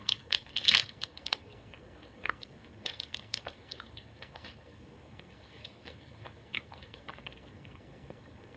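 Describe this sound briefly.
Light, scattered crinkles and clicks of wrapped candies and plastic being handled over a plastic toy truck bed.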